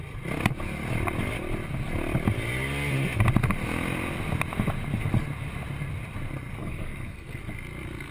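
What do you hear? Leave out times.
Motocross bike engine heard from a camera mounted on the bike, revving up and easing off repeatedly as it is ridden hard over rough dirt. Sharp knocks and clatter come through the bike as it hits the bumps.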